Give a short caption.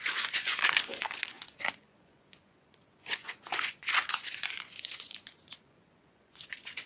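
Clear plastic bag of diamond painting drill sachets crinkling and being torn open by hand. It comes in about four short, faint bursts of rustling, with a few small clicks between them.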